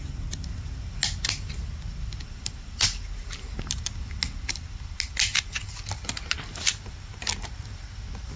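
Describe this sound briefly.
Sony RX100 VII compact camera being handled, giving about a dozen sharp, irregularly spaced clicks as its buttons and controls are pressed.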